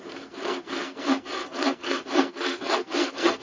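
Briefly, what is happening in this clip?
Handmade bowsaw cutting through a wooden log in two long runs of quick, even back-and-forth strokes, with a pause between them.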